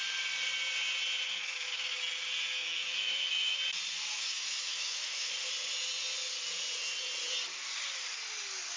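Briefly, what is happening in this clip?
Angle grinder with a cut-off disc cutting through the old handle at the eye of a steel ball peen hammer head.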